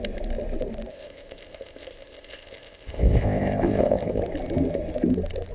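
Underwater sound on a coral reef: a dense crackle of small clicks over a low rumbling wash of water noise, growing louder from about two and a half seconds in.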